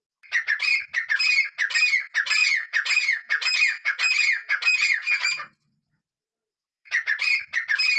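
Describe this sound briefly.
Grey francolin calling, the hunters' lure call.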